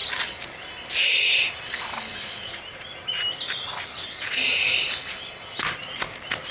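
Muscovy duck hen with her ducklings: three short hoarse hisses about a second and a half to three seconds apart, with a faint peep between them, then a few sharp taps near the end, the loudest about five and a half seconds in.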